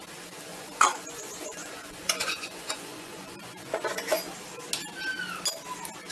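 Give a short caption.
Wheat rava dosas frying in a non-stick pan with a soft sizzle, and a steel spatula tapping and scraping on the pan as they are turned over.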